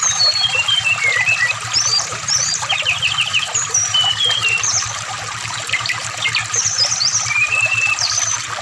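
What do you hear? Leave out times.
Brown-chested jungle flycatcher (SRDC) singing a busy string of short high whistles, chirps and rapid trills over the rush of stream water.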